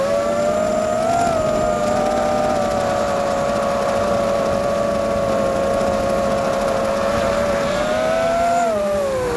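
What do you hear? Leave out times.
FPV drone's electric motors and propellers whining in flight.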